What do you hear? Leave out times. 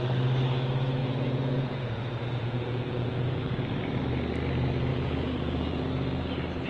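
A car engine running at low revs, heard from inside the car, with a steady low hum that shifts in pitch a couple of times, along with general street traffic noise.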